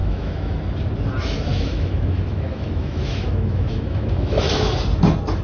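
Hands massaging shoulders over a terry-cloth towel: a few brief rubbing rustles and a sharp knock about four and a half seconds in, over a steady low hum of background traffic.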